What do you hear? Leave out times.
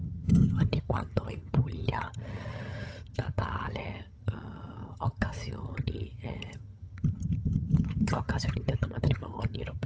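ASMR mic-scratching and handling on a condenser microphone's metal mesh grille.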